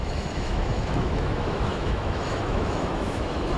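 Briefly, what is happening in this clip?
Heavy wind buffeting the microphone over sea surf.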